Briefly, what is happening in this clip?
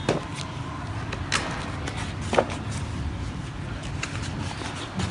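Heavy pages of a wallpaper sample book being turned and handled: a few sharp slaps and rustles of paper and plastic.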